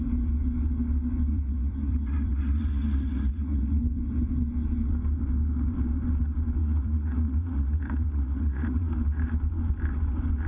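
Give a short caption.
Wind rushing over a road bike's handlebar-mounted action camera at speed, mixed with tyre noise on the tarmac: a loud, steady low roar.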